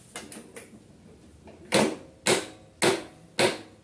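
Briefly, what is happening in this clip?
Briggs & Stratton InStart mower's electric starter trying to crank the engine in jerks.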